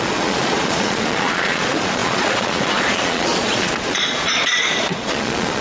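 Steady background hiss, then, about four seconds in, a few sharp clinks with a brief ring as altar vessels are handled and set down on the altar.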